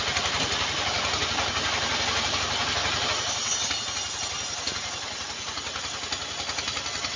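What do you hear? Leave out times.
Engine-driven band sawmill running steadily while its blade rips a log lengthwise into slabs.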